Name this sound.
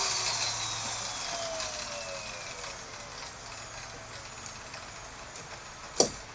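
electric drill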